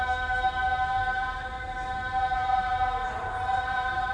Soundscapes > Urban
Tirana City Ambience Muezzin rrugaKavajes
A muezzin in a quiet street nearby the Dine Hoxha Mosque in Tirana, december 2025, daytime, followed by a 1mn ambience. Recorded with 2 x EM272 Micbooster Omni microphones & Tascam FR-AV2
call-to-prayer, islam, tirana, muezzin, bektashi, field-recording, albania, muslim, prayer, mosque